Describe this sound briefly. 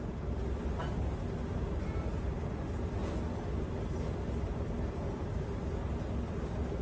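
Steady low machine rumble with a constant hum, from the machinery of a building's garbage room, with a few brief knocks as plastic garbage bags are handled.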